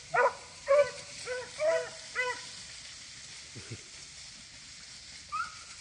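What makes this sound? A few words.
dog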